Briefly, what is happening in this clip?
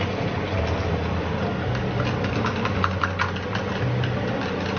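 Hot water poured from an electric kettle into a jug of vegetable stock.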